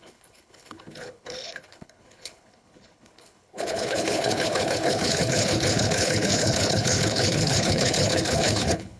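New-Tech GC-0303 industrial walking-foot sewing machine with servo motor stitching through four layers of webbing: a fast, steady clatter of the needle and feed that starts about four seconds in and stops abruptly near the end, after a few light handling sounds.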